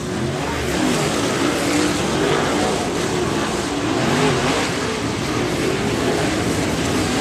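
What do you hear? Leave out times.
A pack of dirt late model race cars' V8 engines running hard through a turn, many engines overlapping. Their pitches rise and fall as the drivers get on and off the throttle.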